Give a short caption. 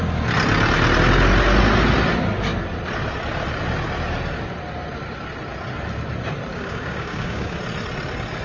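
2023 Taiyue 804 4WD 80 hp tractor's diesel engine running as the tractor is driven about.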